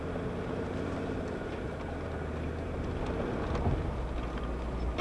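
A small engine idling steadily with a low hum, with a few sharp clicks and knocks near the end.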